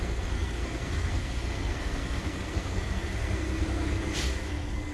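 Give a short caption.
Dennis Trident double-decker bus's diesel engine and transmission under way, heard from the upper deck.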